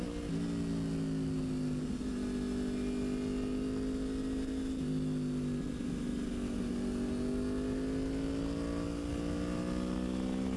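2009 Yamaha R1's crossplane inline-four engine running at a steady road cruise, with slight pitch dips from small throttle changes, heard from the rider's seat over a low wind rumble.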